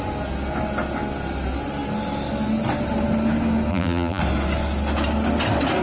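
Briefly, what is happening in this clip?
Caterpillar 320C excavator's diesel engine running steadily under hydraulic load while its bucket digs and trims a dirt canal bank.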